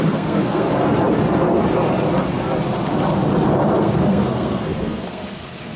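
Beer being poured from a 24-ounce tall-boy can into a tumbler, a continuous splashing and fizzing stream that grows quieter near the end.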